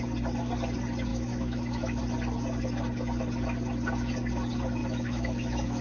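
Aquarium water trickling and dripping over a steady low hum, with faint scattered ticks.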